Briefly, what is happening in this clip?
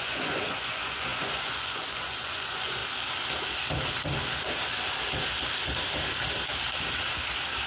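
Ground beef sizzling steadily in a metal skillet as a spatula breaks up the softened frozen patties, with scattered scrapes and taps of the spatula against the pan.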